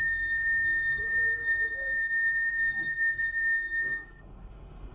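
A loud, steady, high-pitched whistling tone at the sliding glass doors to the open deck, cutting off about four seconds in as the doors stand open. A quieter rushing noise follows.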